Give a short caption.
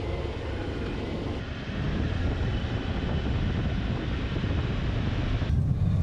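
Tyre and road noise with a rushing rumble from wind, picked up by a camera mounted under the car beside a front wheel while the car drives.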